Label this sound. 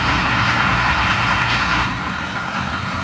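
tractor engine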